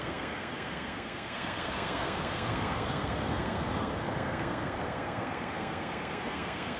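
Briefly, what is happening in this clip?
Ocean surf: waves breaking and washing up a sandy beach, with gusts of wind rumbling on the microphone.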